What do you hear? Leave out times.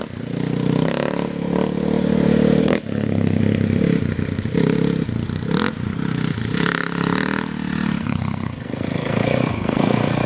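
Honda CRF450 dirt bike's single-cylinder four-stroke engine revving hard and easing off again and again as it is ridden on a dirt track, the pitch rising and falling through the gears. Scattered sharp clicks cut through the engine sound.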